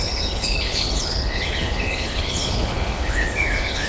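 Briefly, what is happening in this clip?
Mixed forest birdsong from several small birds: many short chirps and whistles.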